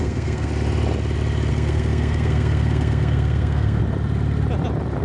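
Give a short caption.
Engine of a small open ride-on vehicle running steadily as it drives across grass, with a broad rushing noise of wind and movement over it.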